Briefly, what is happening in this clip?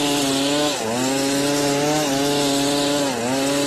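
Two-stroke brush cutter with a nylon-cord head running flat out while cutting grass.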